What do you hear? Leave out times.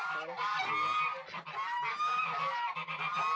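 A flock of white domestic geese honking over and over in loud, rapid runs of calls.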